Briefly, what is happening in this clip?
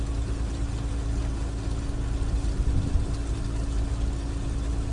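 New Holland combine harvester's diesel engine running at a steady speed with a constant low rumble and hum, driving the unloading auger that empties harvested rice into a lorry.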